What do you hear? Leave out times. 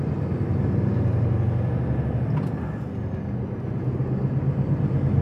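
Inside the cab of an HGV lorry on the move: steady diesel engine and tyre noise.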